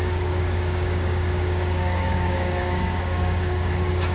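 Grapple-crane recycling truck's engine running with a steady low hum, while its hydraulic crane swings the grapple boom out. A few steady higher tones ride over the drone.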